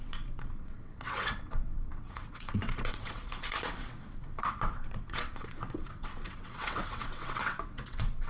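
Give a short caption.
Upper Deck SPx hockey card packs being torn open and their wrappers crinkled, in a run of short tearing and rustling bursts as the cards are handled.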